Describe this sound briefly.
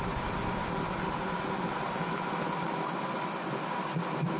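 Wind buffeting an action camera's microphone: a low rumble that comes and goes in gusts.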